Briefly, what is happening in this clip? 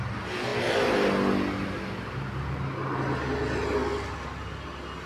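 A motor vehicle passes by.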